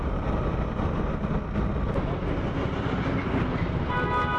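Suzuki Gixxer SF motorcycle riding at cruising speed: steady engine rumble with wind noise on the helmet camera. A vehicle horn sounds in one steady blast about three and a half seconds in.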